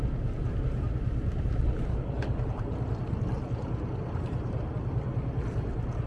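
Boat engine running steadily: a continuous low rumble.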